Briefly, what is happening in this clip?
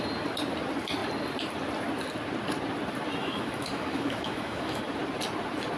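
Fingers mixing rice and chicken curry on a metal plate: soft wet squishing with scattered light clicks, over a steady background hiss.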